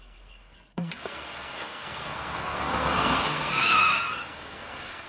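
A car passing: the sound cuts in abruptly about a second in, and a rushing noise swells and then fades. A brief wavering tire squeal comes near its loudest point, about three and a half seconds in.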